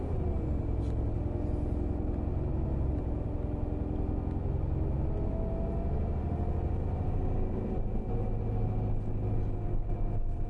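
Heuliez GX 127L city bus heard from inside the passenger cabin while driving: steady engine and road noise. The engine note falls about a second in, and a whine rises again around the middle.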